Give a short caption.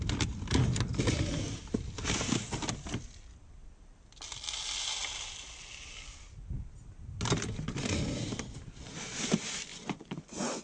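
Galvanized steel trash-can lids and bins clattering and scraping as they are opened and handled, in several bursts of metallic knocks, with a rush of chicken feed being scooped out and poured into a plastic feeder.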